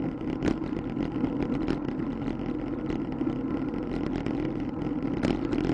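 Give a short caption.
Steady rumble of a bicycle rolling over concrete and asphalt path, heard from a camera mounted on the bike, with frequent sharp clicks and rattles as it goes over bumps and cracks.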